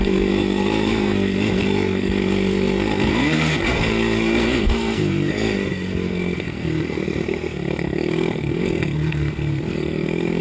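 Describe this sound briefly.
Suzuki LT-R450 quad's single-cylinder four-stroke engine running under way, revving up and easing off again and again with the throttle, with rattling from the chassis over rough ground.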